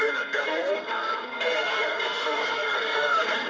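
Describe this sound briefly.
A voice coming in over a Galaxy radio transceiver's speaker.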